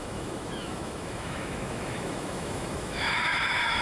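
Steady outdoor ambience with a few faint high chirps. About three seconds in comes a loud, breathy exhale lasting about a second.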